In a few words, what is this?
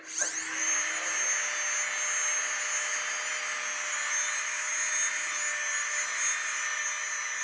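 dental handpiece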